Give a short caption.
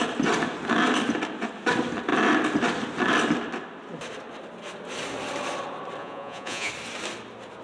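Hand-cranked cardboard automata turning, their cardboard cams and axles rubbing and scraping against the box.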